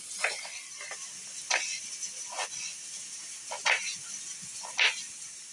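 Kitchen knife cutting through peeled chayote squash onto a wooden chopping board: about five sharp knocks of the blade hitting the board, spaced roughly a second apart.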